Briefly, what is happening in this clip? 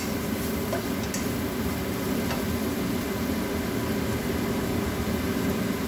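Food sizzling in oil in a non-stick frying pan, steady throughout, while a slotted plastic spatula stirs it, with many small clicks and taps of the spatula against the pan and a plate.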